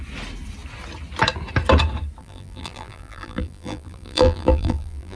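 Aluminium engine side cover clicking and knocking against the crankcase as it is eased onto its gasket and worked into place. The sharp metal taps come one at a time, the loudest about four and a half seconds in, with a quick pair just after it.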